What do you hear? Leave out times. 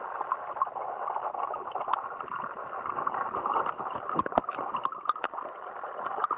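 Water trickling and splashing into a trout-rearing tank from an inflow pipe.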